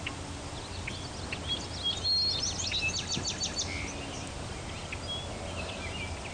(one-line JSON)
{"date": "2022-06-07 16:15:00", "description": "Sounds of the Hardwood Creek Wildlife Management Area on an overcast summer day", "latitude": "45.23", "longitude": "-92.94", "altitude": "286", "timezone": "America/Chicago"}